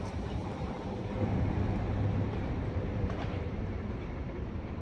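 Steady low rumble of a moving vehicle, with a couple of faint clicks.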